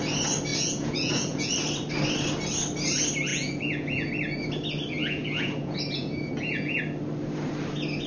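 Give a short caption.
African yellow white-eyes calling in rapid runs of short, high chirps as two birds squabble through the bars of their cages.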